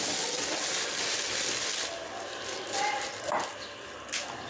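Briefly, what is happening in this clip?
Noodles and fried fish cakes being put into a ceramic bowl.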